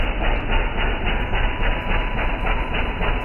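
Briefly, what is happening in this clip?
Motorboat engine running steadily, a fast, even chugging.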